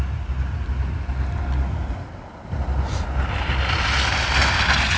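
A low rumble with wind on the microphone, then, after about three seconds, a VW Vento saloon driving across slush: engine running and tyres hissing through wet snow, growing steadily louder as it approaches.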